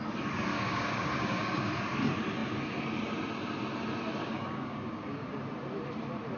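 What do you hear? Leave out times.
Steady background din of a busy eatery.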